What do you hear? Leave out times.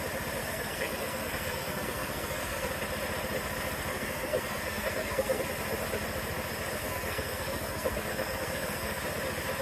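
Piston air compressor running steadily with a fast, even pulse, feeding a gravity-feed spray gun that hisses as it sprays paint.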